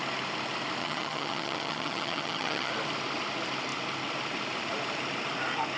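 An engine running steadily at idle, a constant drone with a hiss over it.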